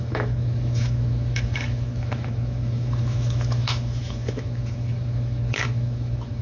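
Small handling noises from hands working with objects on a desk: a scattered series of short clicks and taps, the sharpest about three and a half and five and a half seconds in, over a steady low hum.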